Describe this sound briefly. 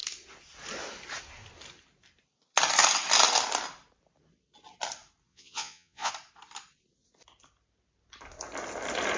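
Many marbles rolling and clattering down the grooved wooden tracks of a HABA marble-run slope, clicking against the wood and each other.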